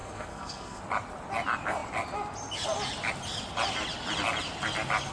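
Flamingos calling: a series of short, nasal honks in quick succession. The calls grow denser about two and a half seconds in.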